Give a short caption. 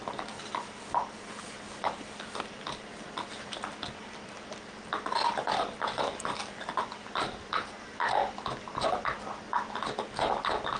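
Pit bull gnawing an antler chew: irregular scraping and clicking of teeth on hard antler, coming in busy spells with pauses between.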